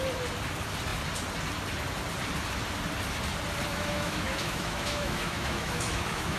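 Steady heavy rain pouring down, a dense even hiss, with a few sharper drops standing out now and then.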